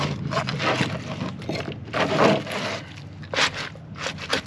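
A 9-inch serrated fillet knife sawing through a fish's rib cage: irregular scraping and sharp clicks as the blade works through the rib bones.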